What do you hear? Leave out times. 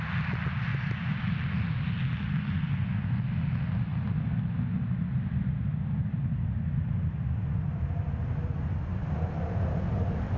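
Boeing 737-200's Pratt & Whitney JT8D turbofans at takeoff power through the takeoff roll and climb-out: loud continuous jet noise.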